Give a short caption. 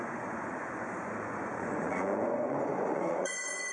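Electric rack-railway car pulling away and climbing: a whine from its motors and cog gearing that rises steadily in pitch.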